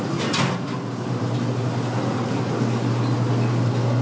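Steady machinery hum. About half a second in there is a brief scrape, and near the end a low wooden rumble as a wooden tray is slid into a slatted wooden drying rack.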